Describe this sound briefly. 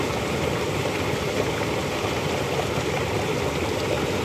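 Water gushing steadily from a pipe outlet and splashing onto rocks into a shallow pebbly stream, a constant rushing splash.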